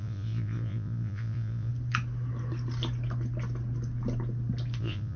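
Person chewing a millet tot, with soft mouth clicks and smacks, over a steady low hum. Near the end, swallowing sips from a plastic water bottle.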